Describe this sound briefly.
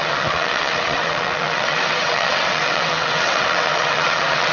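Airbus A320-200 jet engines running at taxi idle: a steady rushing whine with a low hum underneath, as the airliner taxis in to the gate.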